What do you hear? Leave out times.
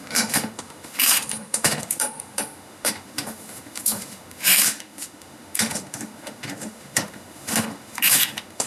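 Ingersoll Rand W5152 20V brushless compact impact wrench hammering on bolts.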